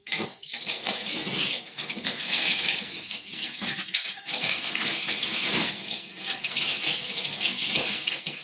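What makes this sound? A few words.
ornaments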